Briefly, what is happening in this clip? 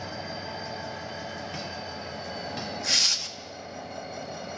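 Harsco rail maintenance train rolling past close by: a steady rumble with a high, even wheel squeal and occasional clicks from the wheels over the rail, growing gradually louder.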